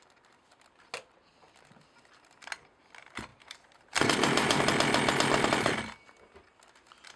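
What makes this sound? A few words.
RC car engine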